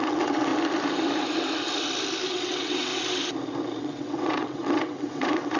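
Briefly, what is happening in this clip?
Drill press motor running with a steady hum while its bit bores dowel holes into a wooden block.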